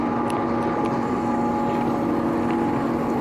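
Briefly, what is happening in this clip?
Steady hum of a large car ferry's machinery running at the quay ahead of departure, with a few held tones in it and no change throughout.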